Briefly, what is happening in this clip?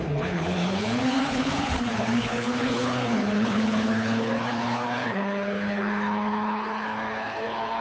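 Racing car engine accelerating hard up through the gears, its pitch climbing and dropping back at each upshift.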